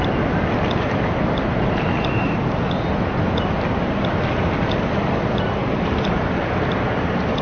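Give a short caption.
Steady low hum and rumble of ship and tugboat engines heard from across the harbour, with wind on the microphone.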